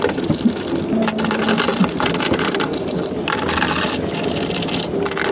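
Hand socket ratchet clicking rapidly in short runs while undoing a bolt on a car body panel.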